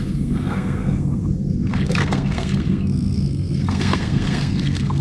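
Boat's outboard motor, a 50 hp Honda four-stroke, running at a steady low idle. A redfish splashes at the water's surface beside the boat, briefly around two seconds in and again about four seconds in.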